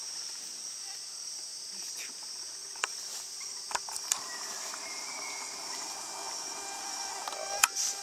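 Steady high-pitched chorus of rainforest insects, with the hum of mosquitoes flying close to the microphone. A few sharp clicks of camera handling come through, the loudest near the end.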